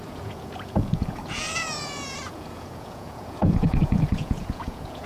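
An animal's call, a wavering, slightly falling cry about a second long, heard about one and a half seconds in and again at the end. About four seconds in, a louder bout of clicking and rattling from fishing tackle being handled, the loudest sound here, with a single knock about a second in.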